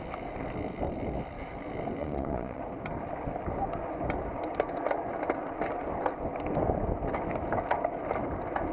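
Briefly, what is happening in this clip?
Mountain bike rolling over a dirt singletrack: a steady rumble of tyres on the trail, with rattling from the bike and wind on the microphone.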